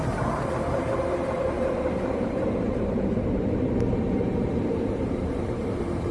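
A steady low rumbling hum that fades in from silence at the start and holds evenly, with a few faint held tones in it.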